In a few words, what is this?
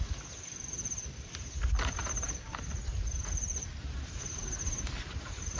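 insect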